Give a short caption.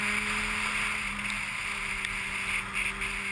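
Vehicle engine running steadily under way, its pitch drifting up and down and dipping briefly a few times, over a steady hiss.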